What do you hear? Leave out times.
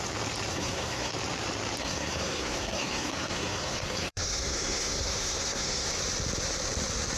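Steady rain, heard through several clips joined by hard cuts.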